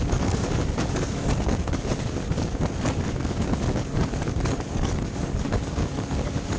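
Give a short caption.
Steady wind rush on the microphone of a camera riding on a moving motorcycle, over the drone of the motorcycle's engine at an even cruising speed.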